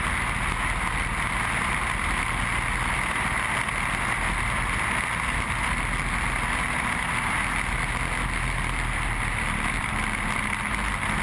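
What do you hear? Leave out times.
Heard from on board a racing kart: its Briggs & Stratton Animal single-cylinder four-stroke engine running steadily under load at speed, under a constant rush of wind and road noise.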